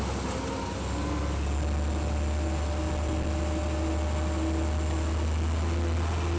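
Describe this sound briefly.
The petrol engine of a 1937 Leyland FTA3 pump escape fire engine running on the road while it is tested after an overhaul.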